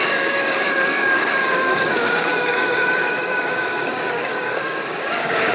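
Axial SCX6 1/6-scale RC crawler's electric motor and geared drivetrain whining steadily as it crawls slowly up a rocky trail, the whine wavering slightly in pitch with the load. Two sharp knocks near the end, from the truck striking rock.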